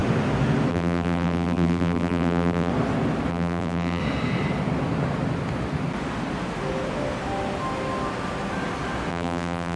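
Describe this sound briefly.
Electric trains at a station platform: a steady low rumble of traction equipment and wheels.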